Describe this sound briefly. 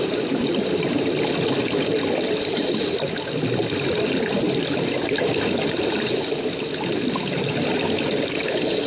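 Air bubbles gurgling underwater in a continuous stream, as from a diving helmet that is fed air from the surface.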